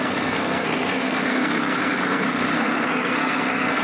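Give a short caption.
Benelli Tornado Tre 900's inline three-cylinder engine idling steadily.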